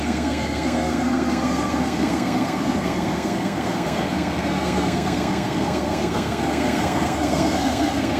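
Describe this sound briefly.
A train running on its track: a steady low rumble and clatter.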